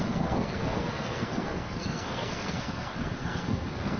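Steady wind noise on the microphone, with a faint, brief high chirp about halfway through.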